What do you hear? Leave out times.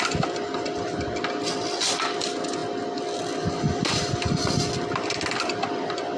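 Daisy Red Ryder lever-action BB gun being worked.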